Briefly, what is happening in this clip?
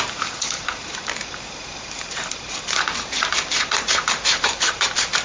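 Mailing envelope crinkling and tearing as it is opened by hand, in several spells of rapid crackle.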